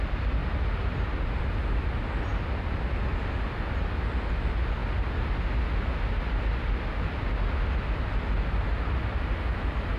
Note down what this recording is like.
unter schnur baum - stereofeldaufnahmen, im juni 08 - nachmittags, project: klang raum garten/ sound in public spaces - in & outdoor nearfield recordings